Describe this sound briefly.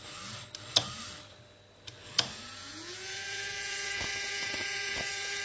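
Small three-phase motor driven with an approximate sine wave from an Arduino.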